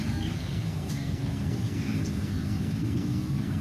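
Outdoor ambience over open wet fields: a steady low rumble with faint bird chirps.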